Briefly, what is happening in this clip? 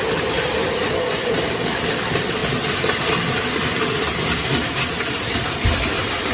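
Battery-powered Plarail Advance toy trains running on plastic track: a steady whir of their small electric motors and the rattle of wheels over the rails, with a faint motor whine that comes and goes.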